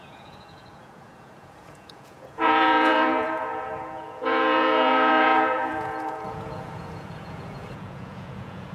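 Train horn sounding two long blasts, one right after the other, followed by the steady low rumble of the approaching locomotive.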